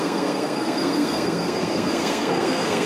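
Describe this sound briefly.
London Underground 1995 Stock tube train pulling out of the platform.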